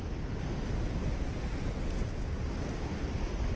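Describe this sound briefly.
Sea surf breaking and washing against the reef, with wind buffeting the microphone.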